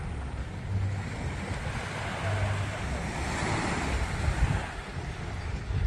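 Waves washing onto a sandy beach, a steady surf wash, with wind rumbling on the microphone.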